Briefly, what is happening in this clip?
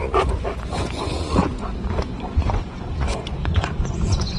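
Footsteps crunching on a sandy, twig-strewn forest path, with a dog panting.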